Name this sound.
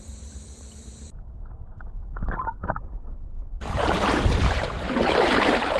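water splash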